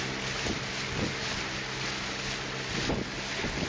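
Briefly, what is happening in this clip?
A sailing catamaran's engine runs at a steady hum under way while motor sailing, with wind buffeting the microphone and water churning in the wake.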